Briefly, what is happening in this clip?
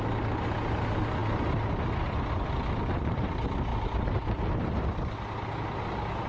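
Diesel engine of an International 7600 dump truck running steadily.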